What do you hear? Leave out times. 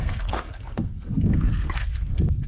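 Water splashing from strokes that drive an open canoe through shallow water.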